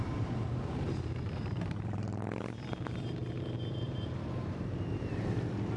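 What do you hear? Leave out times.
Cruiser motorcycles riding past one after another in a parade, their engines running loudly without a break, the pitch rising and falling as each bike goes by.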